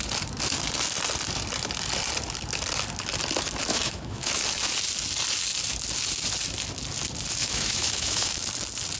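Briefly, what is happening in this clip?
Crinkling and rustling of decorating materials being handled by hand.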